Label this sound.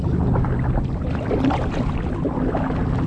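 kayak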